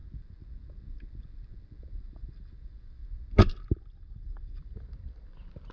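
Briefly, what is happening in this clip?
River water heard through a submerged camera: a steady low, muffled rumble with gurgling, broken by about a dozen sharp knocks and clicks at irregular moments.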